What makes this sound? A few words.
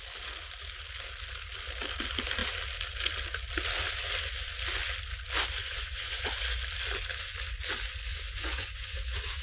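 plastic bag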